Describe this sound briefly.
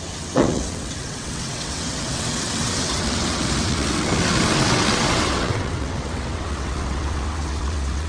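A NABI 40-LFW city bus passing on a wet street.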